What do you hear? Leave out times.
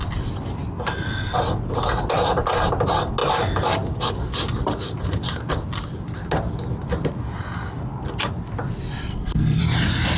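A rubber garden hose being handled and its coupling threaded onto a pressure washer's water inlet: scattered light clicks and rubbing.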